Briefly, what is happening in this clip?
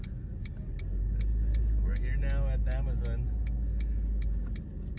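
Car driving, heard from inside the cabin: a steady low rumble of engine and road noise.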